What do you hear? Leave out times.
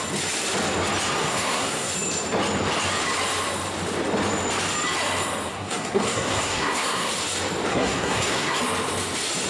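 Cold forging machine running, heading steel wire into shear stud blanks: a loud, continuous metallic clatter.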